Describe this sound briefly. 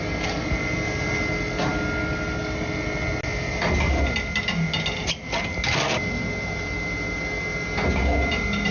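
Plastic injection moulding machine running, its hydraulics humming steadily.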